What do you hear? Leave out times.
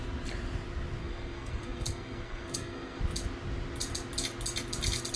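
Sharp clicks from working the controls of an iBook G3 laptop while opening its menus: a few scattered clicks.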